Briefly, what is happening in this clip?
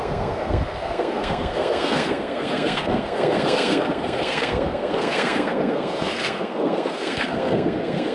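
Mountain river water flowing steadily, with wind on the microphone.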